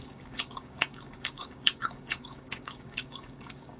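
A person chewing a bite of smoked duck breast close to the microphone, with a steady run of wet, sticky mouth clicks several times a second; the meat is firm and chewy.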